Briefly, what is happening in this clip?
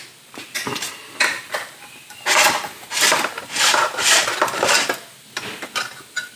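Metal clinks and clanks of a small paint can being handled and its lid pried off with a metal paint-can key.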